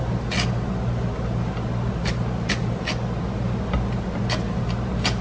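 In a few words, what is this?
spreading knife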